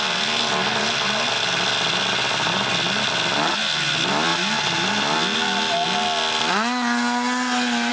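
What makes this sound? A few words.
snowmobile engine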